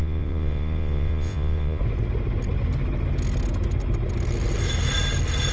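Sailboat's inboard engine running steadily under way, a low rumble. From about three seconds in there are clicks, then a high squeal, from deck gear as a crewman works a line at the mast.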